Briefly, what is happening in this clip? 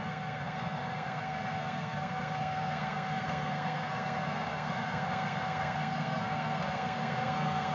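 Gleaner S68 combine, with its AGCO Power 8.4-litre six-cylinder engine, running while it harvests corn.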